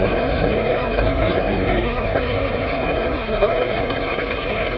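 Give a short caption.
Steady machine-like hum with hiss, unbroken throughout.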